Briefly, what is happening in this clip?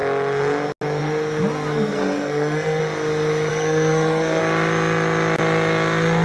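Diesel Ram pickup at full throttle pulling a weight-transfer sled.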